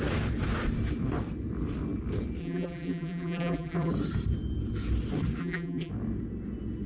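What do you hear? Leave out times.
Small piece of wooden baseboard trim being handled and test-fitted at a door frame.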